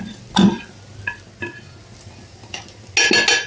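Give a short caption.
Steel kitchen tongs clinking and knocking against frying pans and a tawa on a gas stove.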